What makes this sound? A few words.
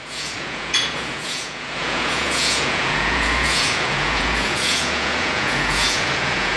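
sawmill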